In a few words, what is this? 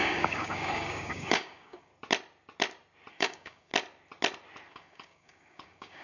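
paintball marker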